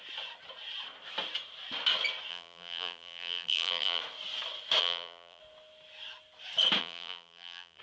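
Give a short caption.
A calf bellows.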